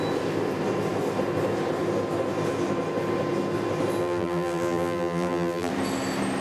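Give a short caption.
Machine tools running steadily in a machine shop: a motor hum with mechanical rattle and scattered clicks.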